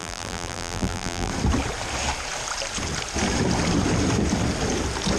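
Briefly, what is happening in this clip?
Kayak paddle dipping and splashing, with water moving along the plastic hull and wind rumbling on the microphone.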